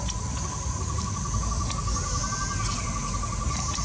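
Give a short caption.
Steady high-pitched insect chorus over a low rumble.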